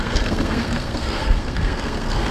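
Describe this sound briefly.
Santa Cruz Bronson mountain bike rolling along a dirt trail: steady tyre noise, with scattered clicks and knocks from the bike.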